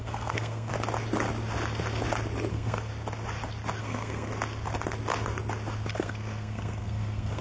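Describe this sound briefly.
Footsteps walking along a sandy trail strewn with dry leaves, irregular and close to the microphone, over a steady low hum.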